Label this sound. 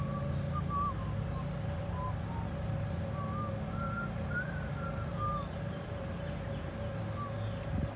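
hum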